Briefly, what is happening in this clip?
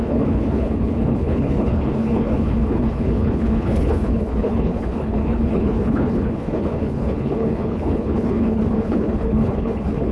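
Twilight Express sleeper train running at speed, heard from inside a passenger car: a steady rumble of wheels on rail with a constant low hum.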